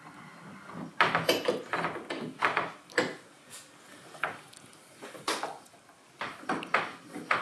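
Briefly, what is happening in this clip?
Steel C-clamps being put on and screwed tight over glued wood laminations in a bending jig.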